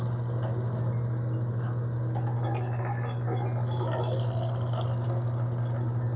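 Electric pasta-rolling machine running with a steady, unbroken low hum as the dough sheet is passed through its rollers.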